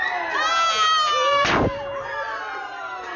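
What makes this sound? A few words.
crowd cheering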